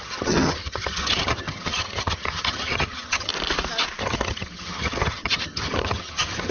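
Cross-country skis and poles on snow: an irregular run of crunching and scraping as the skier glides and plants her poles, with one louder brief rush of noise about half a second in.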